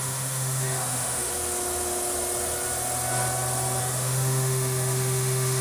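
Tormach 770M CNC mill's spindle turning a 1/2-inch three-flute bull-nose end mill at 8,000 RPM, rough-milling a metal block: a steady hum, with a steady high whine coming in about a second in as the cutter bites, growing a little louder past the middle.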